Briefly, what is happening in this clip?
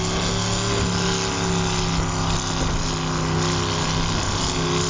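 Modified pulling tractor's engine under full load hauling a weight-transfer sled.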